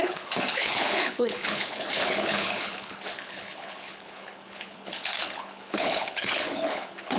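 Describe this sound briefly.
A German Shepherd playing with a cardboard tube treat toy: many irregular knocks, scrapes and rattles as the dog noses, paws and bites the tube across the floor, with louder stretches of activity at times.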